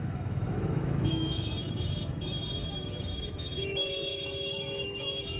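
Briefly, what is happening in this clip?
Busy market lane street noise.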